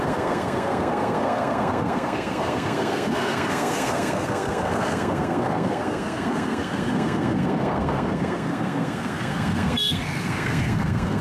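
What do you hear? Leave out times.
Wind rushing over the microphone and the running noise of a moving motorcycle on a paved road, a steady rush without a clear engine note.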